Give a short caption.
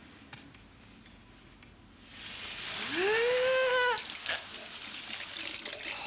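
Water gushing loudly from a hair-washing spray over a head.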